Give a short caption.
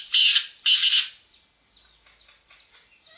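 A francolin (teetar) calling.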